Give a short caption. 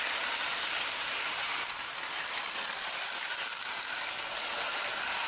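1947 Lionel 675 toy steam locomotive with its train running on three-rail O-gauge tubular track: a steady mechanical clatter of the motor's gearing and the wheels on the rails.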